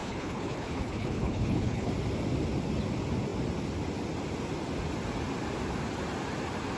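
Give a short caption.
Mediterranean surf breaking and washing onto a sandy beach.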